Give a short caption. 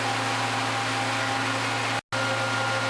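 1993 Niigata HN100B horizontal machining center running, a steady hum with several steady whining tones.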